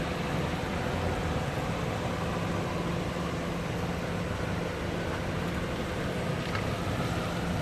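Car engine idling as the car creeps slowly: a steady low hum.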